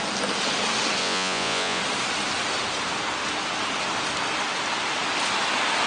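Steady hiss of rain on a wet street, fading in just after the start.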